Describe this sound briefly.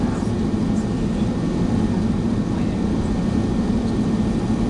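Steady in-cabin drone of an Airbus A380 in flight on approach, from a window seat beside the wing: jet engine noise and rushing air blended into an even low roar.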